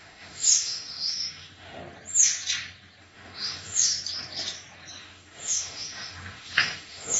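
A bird calling repeatedly, a short high chirp that sweeps downward, about every one and a half seconds.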